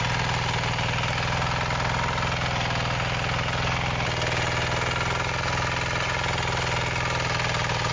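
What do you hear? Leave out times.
An engine running steadily at an even speed, its tone changing abruptly a few times.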